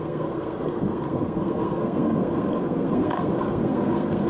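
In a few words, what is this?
background noise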